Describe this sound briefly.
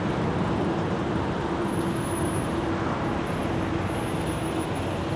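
Road traffic running steadily, with engines and tyres.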